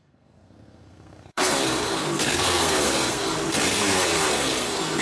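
Honda 500 two-stroke dirt bike's single-cylinder engine running and being blipped on the throttle, about once every second and a half, its revs falling away between blips. The loud engine sound cuts in suddenly about a second in.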